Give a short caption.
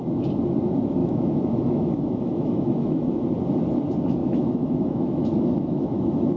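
Steady low roar of jet engines and rushing airflow, heard from inside an airliner cabin in flight.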